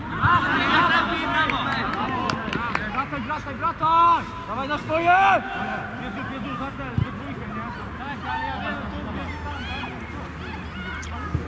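Several voices shouting short calls across a football pitch during play, the loudest near the start and again about three and a half to five and a half seconds in.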